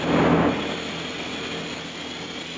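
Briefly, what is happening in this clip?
Pneumatic vacuum lift assist (balancer hoist) in use, lowering a plate: a steady machine hum with five bursts of rushing air hiss as the balancer works.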